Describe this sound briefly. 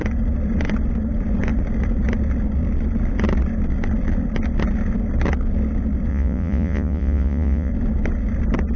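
Steady, loud rumble of road vibration picked up by an action camera mounted on the back of a moving bicycle, with frequent small clicks and rattles from the bike and mount.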